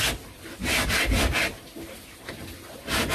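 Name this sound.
hand woodworking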